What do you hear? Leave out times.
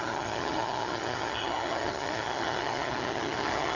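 A dump truck's diesel engine running steadily under load as it climbs a steep hill, over a constant wash of road noise.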